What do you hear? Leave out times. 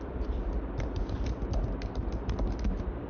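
Typing on a computer keyboard: an uneven run of keystroke clicks.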